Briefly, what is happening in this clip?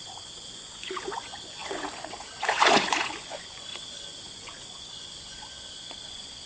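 Lake water splashing and trickling in a series of short bursts as a fishing net is worked in the water, over a steady high insect drone.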